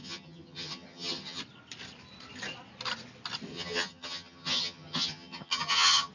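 Small steel trowel scraping and smoothing wet cement mortar on a concrete door jamb in repeated short strokes, growing louder toward the end.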